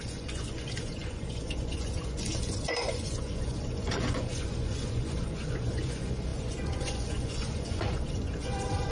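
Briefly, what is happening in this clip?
Kitchen tap running steadily into the sink while dishes are washed by hand, with plates and containers clattering now and then.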